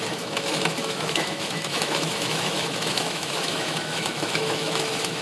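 Hail and heavy rain hitting a car's windshield and roof, heard from inside the cabin: a steady hiss of rain dotted with many sharp ticks of hailstones.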